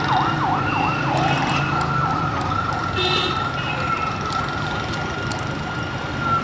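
Emergency vehicle siren: a fast yelp sweeping quickly up and down for about the first two seconds, then changing to a long, nearly steady high tone, over street traffic noise.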